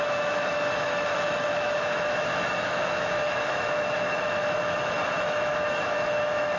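Embraer 170's turbofan jet engines running steadily: a loud, even rush with a steady whine on top.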